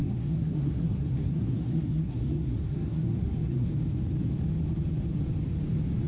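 Steady cabin noise of a Boeing 777-200 climbing after take-off: twin jet engines and airflow, heard from a passenger seat as an even low rumble with a faint high hiss.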